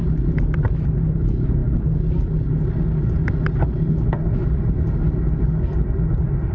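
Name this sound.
bicycle wind noise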